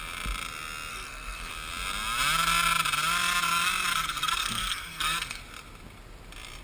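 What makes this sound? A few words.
ATV engine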